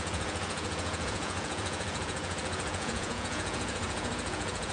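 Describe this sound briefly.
Motorboat engine running steadily under way, a fast, heavy chugging, with a steady rush of water along the hull.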